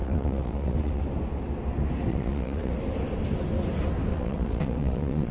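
Small boat's engine running with a steady low rumble.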